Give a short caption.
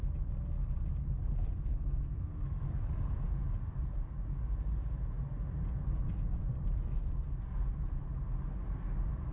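Car driving slowly along a city street, heard from inside the cabin: a steady low rumble of engine and tyres on the road, with a few brief light knocks.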